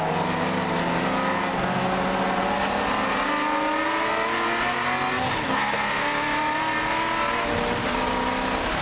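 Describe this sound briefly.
Race car engine heard from inside the cockpit under full racing load.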